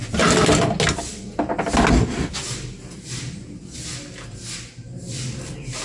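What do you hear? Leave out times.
Knocks and clatter of small objects being moved around while rummaging through a workshop for a dropped part.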